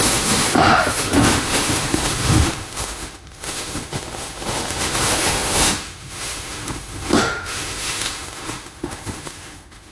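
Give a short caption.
Bubble wrap and plastic film crinkling and rustling as they are pulled off a stainless steel steamer pot, with a few sharp metal clinks and knocks from the steel steamer tiers being handled.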